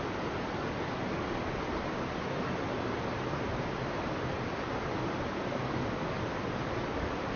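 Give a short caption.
Steady rushing of flowing water, like a stream or small waterfall running close by, with a few faint knocks.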